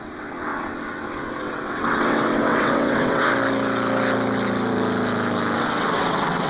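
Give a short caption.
Gee Bee racing plane's radial piston engine and propeller flying past at speed.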